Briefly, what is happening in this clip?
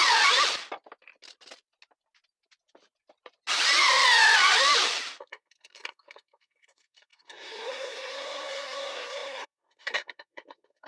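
Woodworking power tools in turn: a drill press boring wood with a hole saw in two short bursts, its pitch sagging under load.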